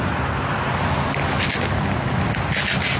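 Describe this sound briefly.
Paper seasoning packets being torn open and shaken out.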